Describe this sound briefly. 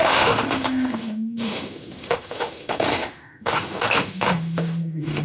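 Stiff cardboard QR-code cards and stands and plastic wrappers being shuffled by hand on a glass counter.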